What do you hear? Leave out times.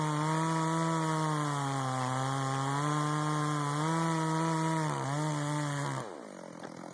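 Stihl MS440 two-stroke chainsaw with a 30-inch bar cutting through a large log round at full throttle, its engine pitch wavering under load.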